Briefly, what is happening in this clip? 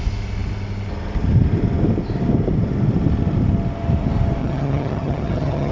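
Strathclyde SPT electric multiple unit pulling away along a platform: its motor whine rises steadily in pitch as it gathers speed, over repeated clicks and knocks from the wheels on the rails.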